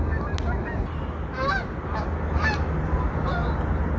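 A distant flock of birds calling, many short calls overlapping, over a steady low rumble. A single sharp click about half a second in.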